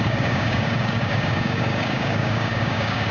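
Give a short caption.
Concrete mixer truck's diesel engine running steadily with a constant hum while the drum turns to discharge concrete down the chute.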